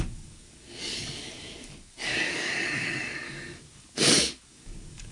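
A short knock at the start, then a man breathing out audibly in long hissy breaths and puffs through pursed lips, ending in a quick run of about six short puffs.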